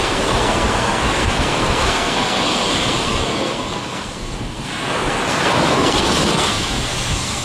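Small ocean waves breaking and washing up the sand at the shoreline, one wave swelling louder about five and a half seconds in. Wind buffets the microphone underneath.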